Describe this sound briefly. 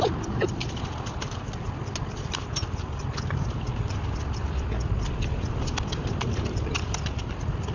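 A metal garden hoe chopping and scraping into soil and stones in scattered sharp strikes, over a steady low rumble.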